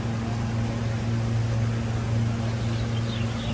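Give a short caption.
A steady low mechanical hum over constant noise, unchanging throughout.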